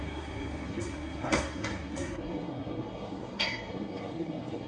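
Steady kitchen hum with china plates and utensils handled as roast meat is served out: a short scraping clatter about one and a half seconds in, and a sharp ringing clink of a plate about two seconds later.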